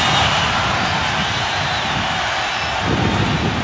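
Steady noise of a large stadium crowd, with a swell in the lower part of the sound about three seconds in.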